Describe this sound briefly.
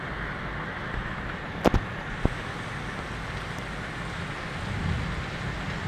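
Steady rain falling, an even hiss.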